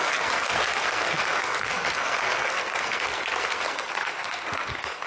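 Audience applauding steadily, a dense patter of many hands clapping that slowly dies down near the end.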